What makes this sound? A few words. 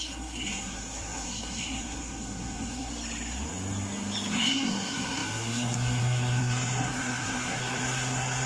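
birds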